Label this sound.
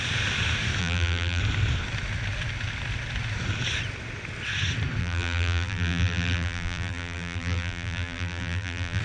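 wind noise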